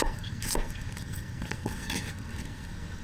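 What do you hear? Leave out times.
A kitchen knife chopping through raw potato chunks onto a wooden chopping board.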